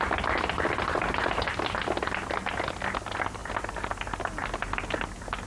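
A dense, irregular patter of sharp taps and clicks, several a second.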